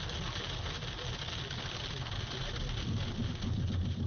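Wet snow hitting the car's windshield and roof, heard from inside the moving car as a steady rain-like hiss over the low engine and tyre rumble. A louder low rumble swells about three seconds in and drops away just before the end.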